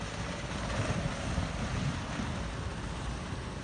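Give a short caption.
Sherp amphibious ATV's diesel engine running steadily.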